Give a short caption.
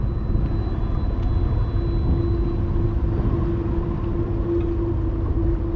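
Outboard motor of an aluminum bass boat running steadily at low speed, an even drone over a low rumble.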